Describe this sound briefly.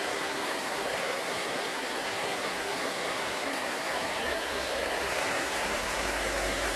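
Shallow river water rushing over a gravel and stone bed.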